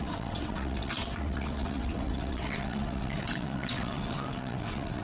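Wet chewing and mouth sounds of a person eating, with a few short, sharper smacks scattered through.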